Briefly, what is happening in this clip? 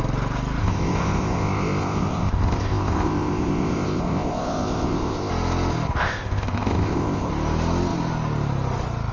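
Motorcycle engine revving hard, its pitch rising and falling again and again.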